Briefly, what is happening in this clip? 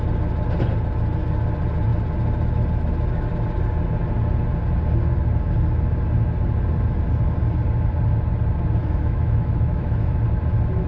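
Tractor engine running steadily, heard from inside the cab, with a few faint knocks.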